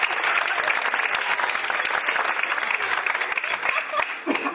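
Audience applauding, a dense steady clapping, with a voice or two heard briefly near the end.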